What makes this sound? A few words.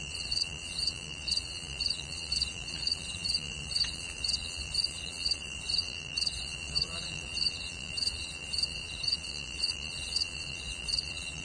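cricket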